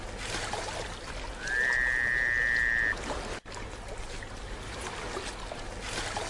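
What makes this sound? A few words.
sound effect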